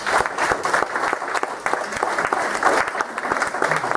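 Audience applauding: many overlapping hand claps that start suddenly and keep up steadily.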